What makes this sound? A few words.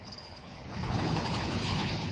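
water splashing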